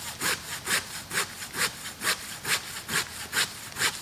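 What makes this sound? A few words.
hand saw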